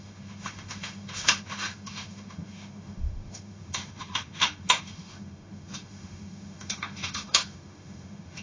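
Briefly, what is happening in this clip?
Hands working a sticker onto a motorcycle windshield: scattered light clicks, taps and rustles.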